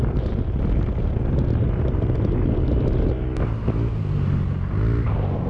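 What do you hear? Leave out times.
Motorcycle at road speed.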